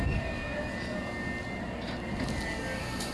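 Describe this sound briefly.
Tobu 800 series electric train standing at a platform.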